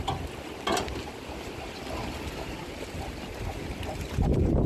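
A sheet-metal door being unlatched and opened: a sharp click of the latch about a second in, then a loud low rumble near the end as the door is pulled open, over the steady sound of falling rain and trickling water.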